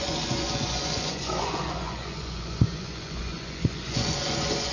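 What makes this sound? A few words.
water tap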